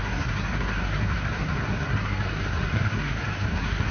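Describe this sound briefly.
Massey Ferguson 275 tractor's four-cylinder diesel engine running as the tractor is driven slowly.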